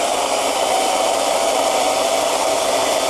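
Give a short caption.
EGO 56V brushless 16-inch battery chainsaw cutting through a log: a steady, high electric-motor whine with the chain rasping through the wood.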